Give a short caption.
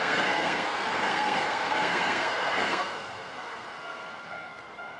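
Hankyu 1000 series electric train passing close by at speed.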